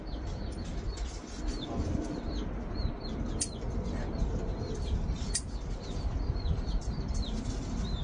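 Small birds chirping: short, high calls repeated many times over a steady low rumble, with two sharp clicks near the middle.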